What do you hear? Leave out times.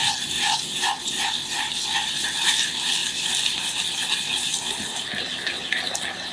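Egg yolks, sugar and vanilla bean paste being stirred briskly in a small saucepan.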